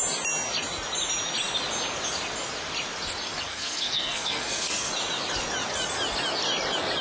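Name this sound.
wind chime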